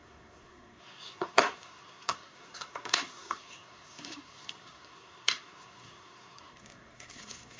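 Sharp clicks and knocks of plastic spring clamps and wooden boards being taken off a silicone mould and set down on a cutting mat, then soft rubbery rustling as the silicone mould halves are pulled apart.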